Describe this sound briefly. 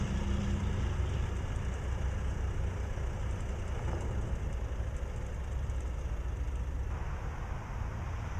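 Aircraft tow tractor's engine running with a steady low rumble while it pulls the jet across the ramp.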